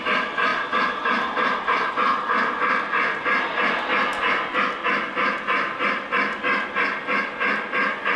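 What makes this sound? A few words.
model train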